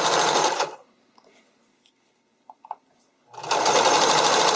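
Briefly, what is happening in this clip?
Domestic electric sewing machine stitching elastic down onto a spandex edge at a steady fast run.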